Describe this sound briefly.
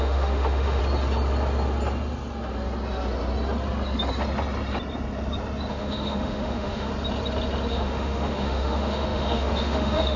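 Heavy tracked construction machinery at work: a diesel engine running steadily under load, with metallic squealing and clanking from steel tracks.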